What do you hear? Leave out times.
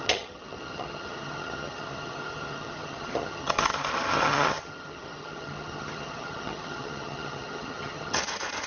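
Wire-feed (MIG) welder laying two short tack welds on steel.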